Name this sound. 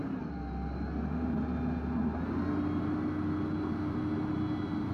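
RC toy loader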